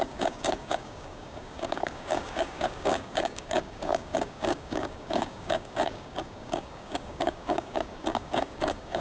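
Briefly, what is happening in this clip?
A beaver gnawing a tree trunk.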